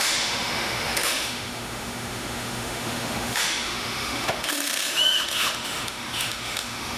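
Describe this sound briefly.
Cordless impact wrench hammering in long runs, backing out the bolts of an electric motor's lower end bell.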